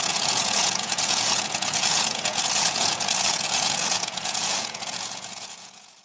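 Modified pulling tractor's supercharged engines idling, a loud steady mechanical noise that fades out near the end.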